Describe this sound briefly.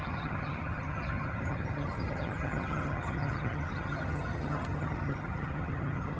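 Outdoor town ambience from a height: a steady low rumble of wind on the microphone over a faint distant traffic hum.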